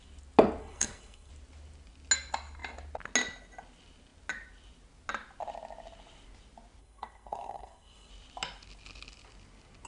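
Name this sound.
pouring tea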